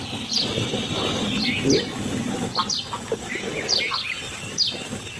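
Birds chirping: short, quick downward-sweeping chirps, several in every second, over the low rustling and crunching of cattle eating dry chopped straw.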